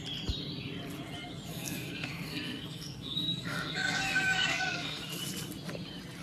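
A rooster crows once, a sustained call about four seconds in, over scattered birdsong. A short sharp click sounds about half a second in.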